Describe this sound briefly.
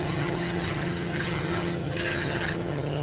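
A boat engine running steadily as a faint low drone.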